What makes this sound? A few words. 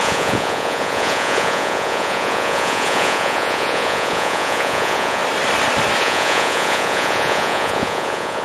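ocean waves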